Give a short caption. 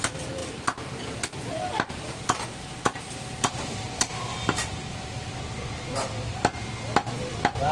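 Butcher's knife chopping goat meat on a wooden log chopping block.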